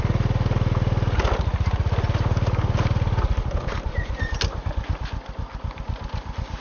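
Small motorcycle engine running under throttle on a rough dirt track, then easing off about three and a half seconds in, the note dropping to slower, separate pulses. A few sharp rattles from the bike over the bumps.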